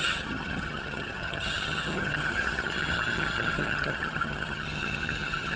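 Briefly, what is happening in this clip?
Scuba diver breathing underwater through a regulator.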